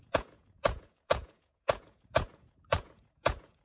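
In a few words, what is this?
pistol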